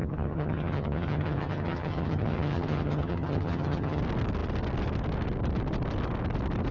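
Off-road vehicle driving over a rough, stony gravel track: a steady rumble of engine and tyres with constant small rattles and clicks of stones, and wind buffeting the microphone.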